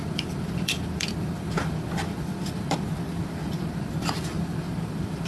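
Kinetic sand being scooped and packed into a mold, with a scatter of small clicks and taps from the scooper and mold against the tray, over a steady low background hum.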